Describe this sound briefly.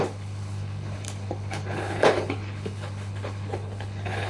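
A cardboard box being handled and opened: scattered knocks, scrapes and rubbing of the cardboard flaps and foam packing, over a steady low hum.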